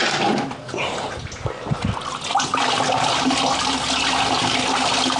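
Engine coolant gushing out of the open block drain port of a Honda D16 engine and splashing onto the floor: a steady watery splatter that grows fuller about two seconds in. A couple of soft knocks come just before.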